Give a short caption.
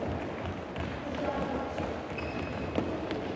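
Many children's footsteps thudding on a sports hall floor as they jog and lift their knees in a group warm-up, with scattered children's voices.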